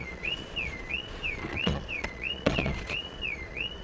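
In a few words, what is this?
car alarm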